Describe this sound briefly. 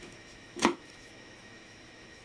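Kitchen knife and mackerel knocking on a wooden cutting board while the fish is filleted.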